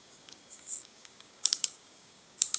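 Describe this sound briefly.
Irregular sharp clicks and snaps from the mechanism of an Intrepid Super Twin fixed spool reel being worked by hand, several coming in quick clusters.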